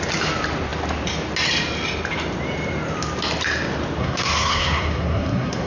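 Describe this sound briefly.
Irregular metal clinks and scrapes from a stainless steel dog food bowl being handled while raw meat is fed from it, some clinks ringing briefly.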